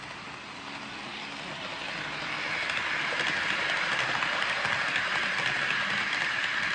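HO gauge model of an orange 103 series electric train running along the layout track, its wheels on the rails growing louder from about one and a half seconds in as it approaches and passes close by, with quick clicks over the rail joints.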